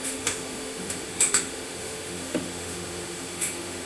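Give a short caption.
Metal forks clinking and tapping against ceramic plates as chow mein noodles are twirled up and eaten.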